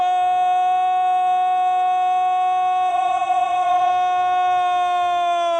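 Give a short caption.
A male football commentator's long, drawn-out goal shout on one sustained pitch.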